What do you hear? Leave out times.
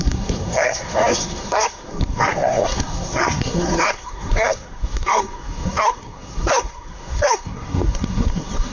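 A Dobermann and an Irish Wolfhound at rough play.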